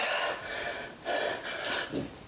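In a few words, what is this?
breathing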